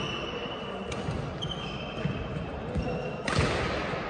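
Badminton play on a hall court: rubber-soled shoes squeak several times on the floor. About three and a half seconds in, a racket strikes the shuttlecock with a sharp, loud crack that echoes in the hall.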